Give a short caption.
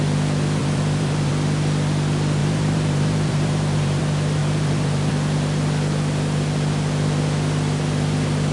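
Steady hiss with a low electrical hum underneath, unchanging throughout and with no other sound: the noise floor of an old silent film's transfer to video.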